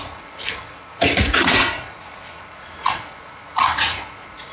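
Computer mouse and keyboard clicks: a handful of separate sharp clicks, with a quick run of several keystrokes about a second in.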